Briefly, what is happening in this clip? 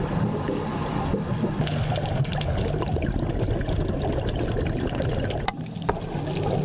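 Underwater recording through a dive camera housing.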